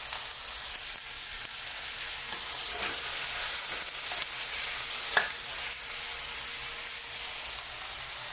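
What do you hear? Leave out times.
Pink salmon pieces frying in hot oil in a pan over a lowered flame: a steady sizzle with a few sharp clicks.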